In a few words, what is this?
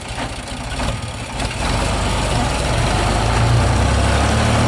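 tractor engine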